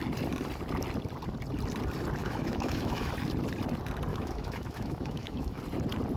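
Strong wind buffeting the microphone, a steady low rumble that swells and dips in gusts.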